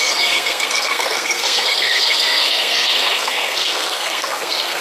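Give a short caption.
Outdoor nature ambience.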